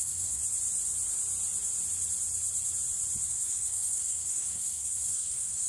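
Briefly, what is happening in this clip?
Insects trilling steadily in a high, fast-pulsing buzz, with a faint low hum underneath.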